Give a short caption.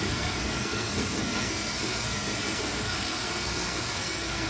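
Steady hiss of a lampworking glass torch flame mixed with shop ventilation noise.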